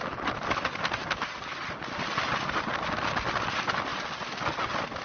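Wind buffeting the microphone: a continuous rough, crackling rush with low rumble.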